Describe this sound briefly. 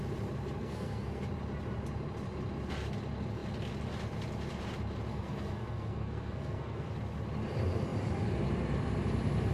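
Diesel engine of a 2009 NABI 416.15 transit bus, a Caterpillar C13 ACERT driving a ZF Ecomat automatic, running steadily with a few light clicks and rattles.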